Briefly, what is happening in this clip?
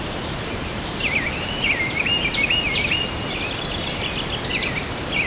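Small songbirds chirping in repeated short clusters over a steady, high insect drone.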